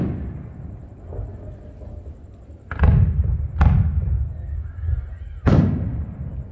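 Aerial fireworks shells bursting overhead: five sharp booms at uneven intervals, each trailing off in a rumbling echo.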